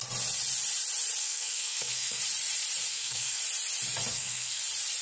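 Blue marlin pieces sizzling and steaming in a pot as they release their own juices, a steady hiss, with a few low thuds through it.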